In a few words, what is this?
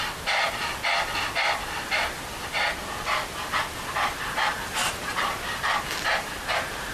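dog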